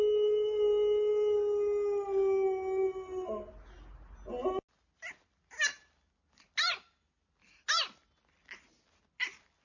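A Siberian husky howls one long steady note, gliding up into it and holding it for about three and a half seconds. After an abrupt cut, a French bulldog puppy gives a string of short high yips, about one a second.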